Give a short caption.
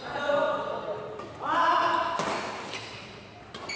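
Badminton rally: sharp racket hits on a shuttlecock, heard through the echo of a large hall.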